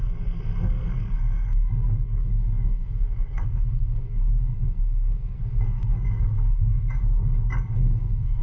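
Diesel truck engine pulling a loaded trailer carrying a backhoe, pulling away under load, heard from the load behind the cab. A steady low rumble and wind buffeting the microphone cover it.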